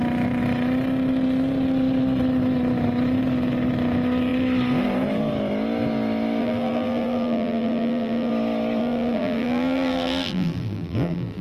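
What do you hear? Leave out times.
Turbocharged Suzuki Hayabusa drag bike engines running at high, steady revs and revving up and down. The pitch sweeps sharply down and back up a few times.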